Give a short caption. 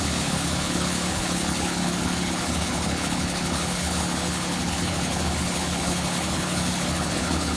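Diesel engine of a Junjin truck-mounted concrete boom pump running steadily while it pumps concrete up the boom, a constant drone with no change in pitch.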